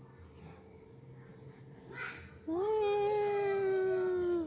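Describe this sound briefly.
Baby macaque crying.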